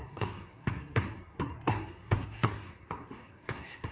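Soccer ball kicked with the instep against a wall and back, kept up without touching the ground: a quick run of sharp ball thuds, about three a second.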